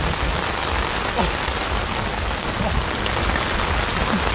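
Steady rain falling, with a constant low rumble underneath.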